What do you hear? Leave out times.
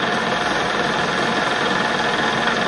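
Metal lathe running steadily, spinning a Bosch alternator rotor in its chuck while the rotor's copper slip rings are refinished.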